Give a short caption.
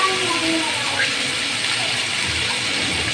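Chopped spring onion greens sizzling steadily in a kadai of hot spiced oil, an even hiss without strokes or clatter.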